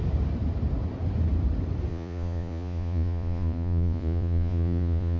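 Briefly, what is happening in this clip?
SEPTA Silverliner IV electric multiple-unit commuter cars passing close by: a steady low rumble with a rush of air buffeting the microphone.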